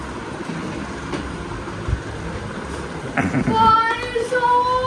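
A child's drawn-out high-pitched call, held for about a second and a half near the end with its pitch rising slightly. It follows a sharp knock and sits over a steady low rumbling noise.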